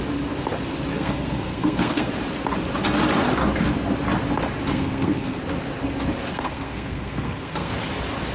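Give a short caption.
Kobelco SK200 hydraulic excavator's diesel engine running steadily under digging load.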